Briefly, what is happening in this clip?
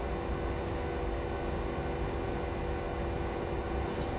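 Steady electrical hum of several fixed tones over a faint, even hiss, with no change in pitch or level.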